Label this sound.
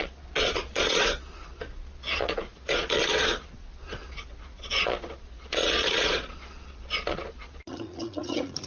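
water tap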